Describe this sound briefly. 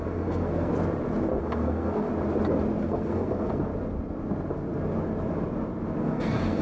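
Off-road 4x4's engine running steadily at low revs as it crawls up a rutted dirt trail.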